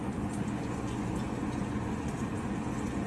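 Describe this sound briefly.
Spam slices sizzling steadily in a frying pan, with a steady low hum underneath.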